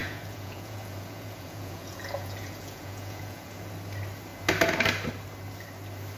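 Soft liquid sounds from a cooking pot on the hob, over a low steady hum, with a brief cluster of loud clattering knocks about four and a half seconds in.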